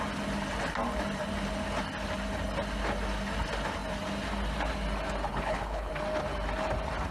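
Tricity Bendix WDR1040W washing machine's drum motor running steadily, turning the drum through its drive belt during a wash, with a constant hum and a couple of light clicks.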